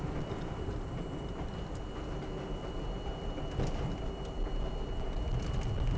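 Inside an R42 subway car running along the track: a loud, steady rumble of wheels on rail with a few sharp clicks.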